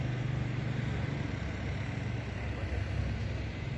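A motor vehicle's engine running steadily, a low hum over a broad rushing noise.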